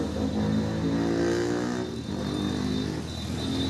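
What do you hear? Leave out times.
A motor vehicle engine running close by and revving, its pitch rising and falling, over a steady low hum of street traffic.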